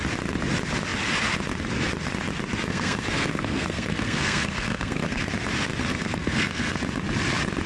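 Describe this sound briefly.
Aerial fireworks display at full pace: a loud, dense barrage of shell bursts going off in quick succession.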